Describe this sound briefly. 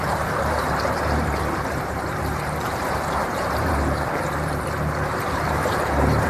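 Water rushing and lapping along the hull of an electric boat under way, with no engine heard.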